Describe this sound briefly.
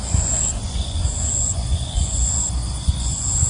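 Insects chirping.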